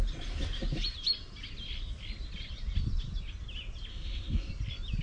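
Songbirds singing, a quick busy run of high chirps and warbled notes that goes on without a break, over a low uneven rumble.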